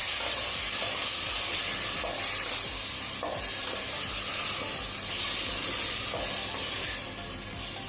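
Chicken pieces sizzling as they fry in oil in a pressure cooker, stirred with a wooden spatula that scrapes through the pieces and knocks lightly against the pot a few times.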